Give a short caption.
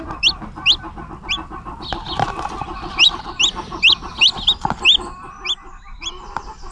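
Newly hatched chicks peeping in quick runs of short, high, falling notes, with a broody hen's lower clucking underneath.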